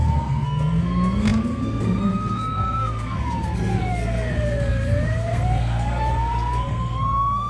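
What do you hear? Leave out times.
Siren wailing in a slow cycle.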